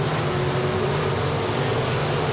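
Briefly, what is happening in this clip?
Engines of several dirt-track super stock race cars running hard together at racing speed: a loud, continuous drone whose pitch wavers as the cars circle the oval.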